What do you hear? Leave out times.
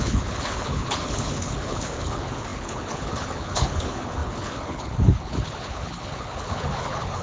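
Steady heavy rain falling during a thunderstorm.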